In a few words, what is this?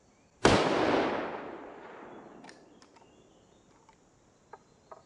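rifle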